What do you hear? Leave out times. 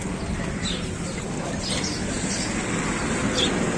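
Small birds chirping in short, scattered calls over a steady outdoor background noise.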